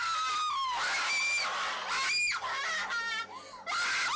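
People screaming in fright: a string of long, high-pitched screams one after another, with a fresh scream starting near the end.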